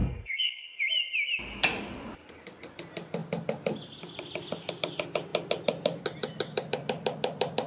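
A short chirping whistle about half a second in, then an even run of light, sharp taps at about five a second that stops near the end.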